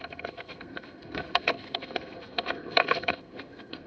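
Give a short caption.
A mountain bike rattling over a rough dirt cart track: a constant stream of irregular clicks and knocks from the bike and its handlebar-mounted camera jolting over the ruts.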